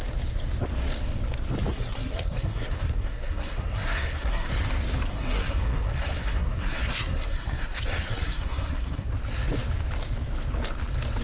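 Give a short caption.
Steady wind rumble on the microphone, with scattered clicks and light rattles over it.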